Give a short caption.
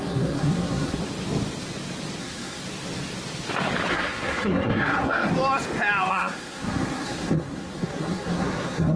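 Thunderstorm: rain pouring steadily.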